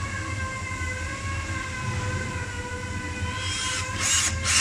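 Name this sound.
cordless drill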